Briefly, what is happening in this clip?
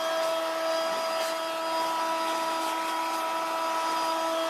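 A few scattered knocks and clatters.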